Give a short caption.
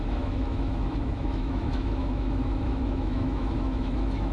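Wind buffeting the microphone and road noise from the electric Surrey bike moving along a paved street, a steady heavy rumble.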